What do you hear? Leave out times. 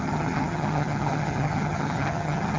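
Marksan K-BOS MS1200 tracked combine harvester running steadily while cutting rice, its engine and threshing machinery giving a continuous drone.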